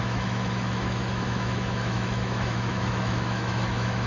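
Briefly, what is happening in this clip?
Oliver 1750 tractor engine running steadily at road speed, heard from the seat, with a constant low hum.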